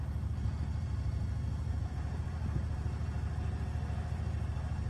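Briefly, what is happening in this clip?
A vehicle engine idling steadily, deep and even, with no change in speed.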